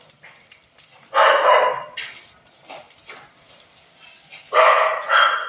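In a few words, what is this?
dog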